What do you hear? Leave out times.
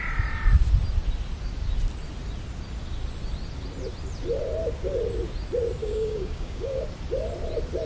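A pigeon cooing in repeated low phrases.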